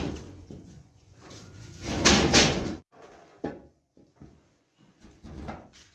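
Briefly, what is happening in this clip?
Steel drying-cabinet doors and cast sewing-machine parts being handled, banging and scraping.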